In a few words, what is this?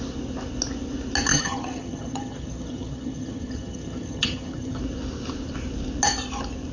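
spoon and bowl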